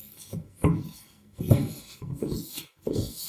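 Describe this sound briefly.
Tissue rubbing over the metal top of a Ryzen 5 1600 CPU, wiping off old thermal paste in short, irregular strokes.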